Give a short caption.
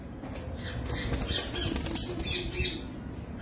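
Caged parrots calling in short, high squawks and chirps, with wing flapping.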